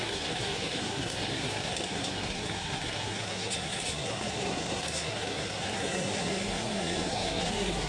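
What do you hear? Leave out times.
Kioti CK4010SE compact tractor's diesel engine running steadily.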